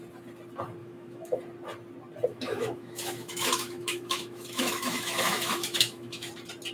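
Kitchen handling sounds: scattered clinks and knocks of utensils and dishes on a wooden work surface while pie dough is worked by hand, with a busier rustling stretch about halfway through. A faint steady hum sits underneath.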